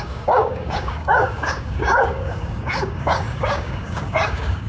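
American Bully puppies barking in short, high yaps, about two a second.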